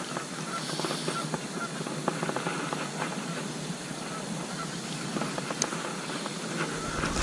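Geese honking now and then across the water, with a few light clicks. Low handling rumble comes in near the end.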